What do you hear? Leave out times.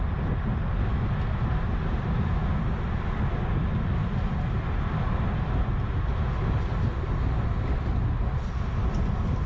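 Wind rushing over a racing cyclist's camera microphone at speed: a steady low rumble.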